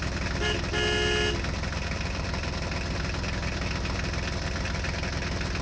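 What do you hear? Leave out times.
A heavy vehicle's engine idling steadily.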